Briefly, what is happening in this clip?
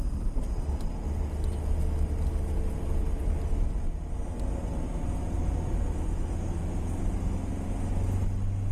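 A car driving: a steady low engine and road rumble.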